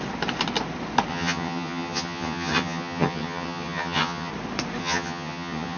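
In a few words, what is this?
playing cards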